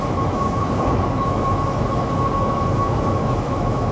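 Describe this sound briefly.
Stockholm metro (tunnelbana) train running between stations, heard from inside the car.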